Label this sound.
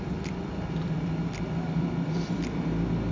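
eating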